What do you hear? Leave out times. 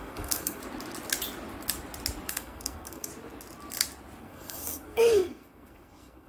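Crisp pani puri shell crackling and snapping as it is broken open with the fingers, a run of sharp little clicks.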